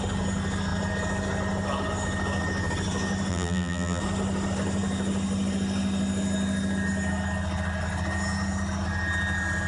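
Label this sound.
aircraft engine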